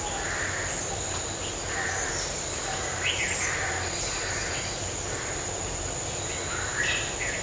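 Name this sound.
birds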